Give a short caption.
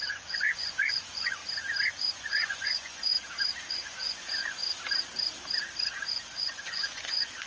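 European bee-eaters calling over and over, a flurry of short rolling calls in irregular clusters from several birds squabbling.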